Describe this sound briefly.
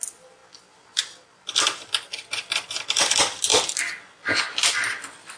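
Irregular clicks, taps and short rustles of a Lenovo G570 laptop's plastic top case and small parts being handled, with a flat cable and board pressed into place.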